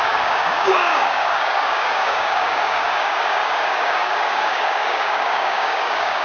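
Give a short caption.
Large arena crowd cheering in a steady, unbroken wall of voices, an excited reaction to a wrestling ring collapsing.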